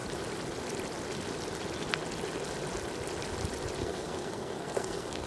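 Steady rush of water, with one sharp click about two seconds in.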